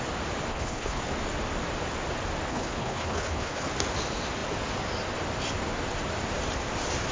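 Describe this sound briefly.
Crickets trilling: a steady, unbroken high-pitched insect chorus.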